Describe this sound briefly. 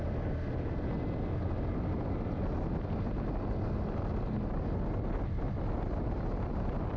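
Yamaha MT-15's single-cylinder engine running as the motorcycle rides along, mixed with steady wind noise on the microphone.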